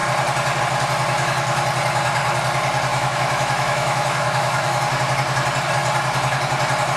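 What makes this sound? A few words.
motorcycle engine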